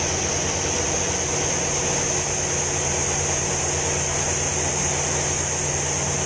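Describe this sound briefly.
Hawker Sea Fury T20's radial piston engine running steadily in flight, heard from inside the cockpit as an even, unchanging drone with a constant high hiss of airflow over it.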